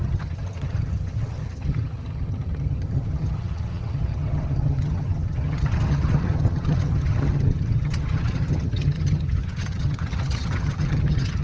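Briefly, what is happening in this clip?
Wind rushing over the microphone and the rattle and crunch of a Scott Genius full-suspension mountain bike riding fast downhill over dirt and loose rock, with frequent sharp clicks and knocks.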